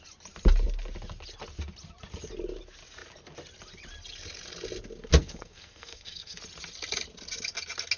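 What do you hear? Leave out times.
Scattered scraping, rustling and light taps of hand tools and a laminate edge strip being handled on a laminate countertop.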